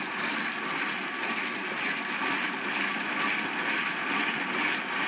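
Old exercise bike being pedalled hard, its wheel spinning a homemade ceiling-fan permanent-magnet alternator: a steady mechanical whir with a slight rhythmic rise and fall. The alternator is turning fast enough to put out over 100 volts AC into a fluorescent light.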